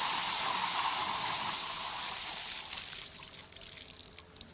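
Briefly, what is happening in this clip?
Water rushing out of an opened underground fire hydrant's standpipe in a loud, steady hiss as the hydrant is flushed, to clear out possibly dirty water and let the air out before the hose is coupled.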